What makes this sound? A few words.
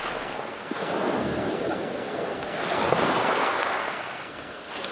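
ocean waves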